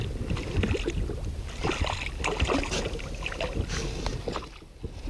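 Scattered small knocks, clicks and rustles of handling aboard an inflatable PVC fishing boat.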